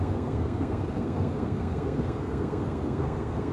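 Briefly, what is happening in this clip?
Steady rush of creek water spilling over boulders into a deep pool.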